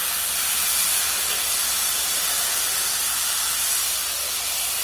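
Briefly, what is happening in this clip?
Water from a hose spray nozzle pouring into an aquarium canister filter to refill it.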